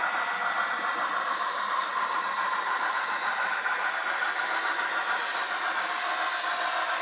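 Broadway Limited N-scale Big Boy model steam locomotive running on the layout: a steady hiss with a faint, thin high whine.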